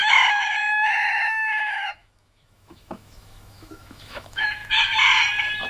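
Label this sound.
rooster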